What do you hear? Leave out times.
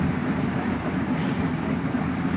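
Mobile concrete mixer running: its drum turning with a steady low mechanical drone.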